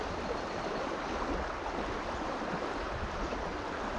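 Steady rush of a creek's flowing water, an even hiss with no distinct events.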